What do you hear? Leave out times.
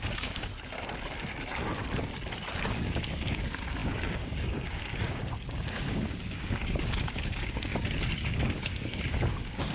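Wind buffeting the camera microphone over the rumble of mountain-bike tyres rolling down loose, rocky slate trail, with frequent knocks and rattles from a titanium hardtail bike jolting over the stones.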